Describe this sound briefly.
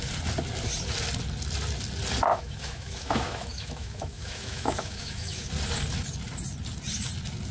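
Wild chives (dallae) being tossed and squeezed by hand in kimchi seasoning in a plastic basin: a faint, wet rustling and crackling of the stems and plastic gloves.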